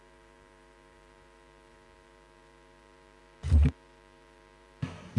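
Steady electrical mains hum with many overtones in the chamber's sound system, broken once by a brief loud burst a little before four seconds in. The hum cuts off suddenly about five seconds in.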